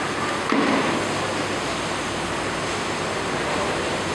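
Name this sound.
bag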